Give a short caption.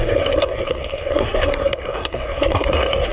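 Mountain bike descending a rough dirt singletrack, heard through a handlebar-mounted camera: steady wind rush and rumble, with frequent knocks and rattles from the bike over the bumps.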